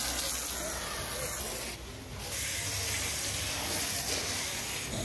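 Pressure-washer foam lance spraying snow foam with a steady hiss, dropping off briefly about two seconds in, over a steady low hum.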